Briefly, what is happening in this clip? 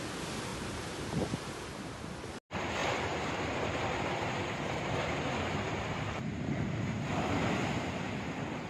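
Storm-driven sea surf breaking heavily, a steady rushing noise with wind on the microphone.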